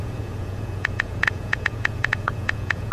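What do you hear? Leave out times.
iPhone keyboard click sounds as a text message is typed.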